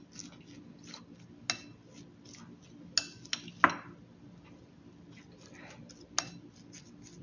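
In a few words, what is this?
spoon and bowl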